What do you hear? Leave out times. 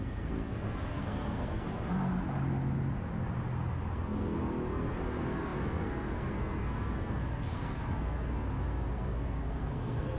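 Road traffic heard over a steady low rumble of wind and road noise.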